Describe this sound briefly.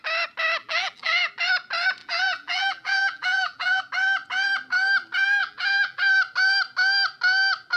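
Agitated call of a restless male junglefowl.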